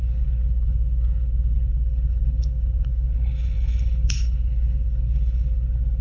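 Steady low hum with a faint higher steady tone, under light clicks and brief rustling from handling a Comica V30 Pro shotgun microphone in its shock mount; one sharper click about four seconds in.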